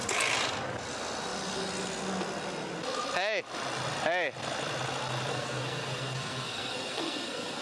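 Busy pedestrian street ambience with indistinct background chatter and a steady low hum. Just past the middle come two brief swooping tones, each rising then falling, about a second apart.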